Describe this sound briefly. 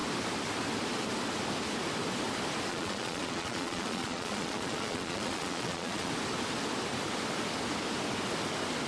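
Steady rush of flowing water, like a nearby stream.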